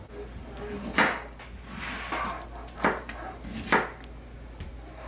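Knife slicing zucchini on a plastic cutting board: a series of sharp knocks as the blade meets the board, three of them louder, about 0.8, 2.8 and 3.8 seconds in.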